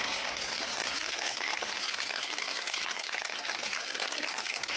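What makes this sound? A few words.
crowd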